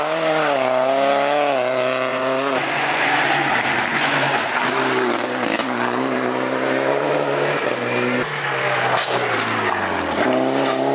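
Rally car engines at full throttle, revving up and dropping back at each gear change as the cars drive past one after another.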